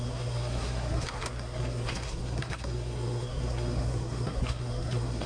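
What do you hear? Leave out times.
Steady low machine hum.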